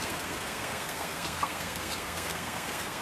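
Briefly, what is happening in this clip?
Steady rain falling.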